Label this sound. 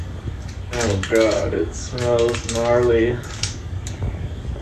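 chip packet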